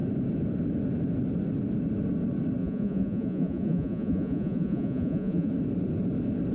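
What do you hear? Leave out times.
Twin electric ducted fans of a Freewing A-10 RC jet running steadily in flight, a loud dense rush heard from a camera inside the cockpit.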